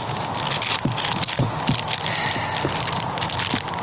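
Paper wrapping crinkling and rustling with many small irregular crackles as it is handled and pulled off an item.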